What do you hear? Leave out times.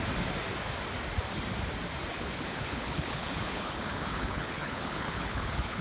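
Small waves breaking and washing up on a beach: a steady rushing hiss of surf.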